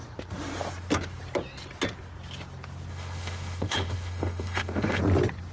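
Sharp metallic clicks and knocks from a van's removable rear seat and its floor anchors being handled, the loudest about four seconds in, then a short scraping rustle, over a steady low hum.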